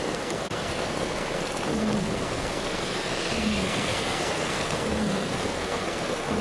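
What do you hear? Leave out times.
Heavy rain falling in a steady, loud hiss.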